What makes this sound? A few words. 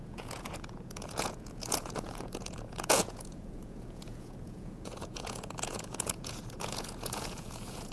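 plastic packaging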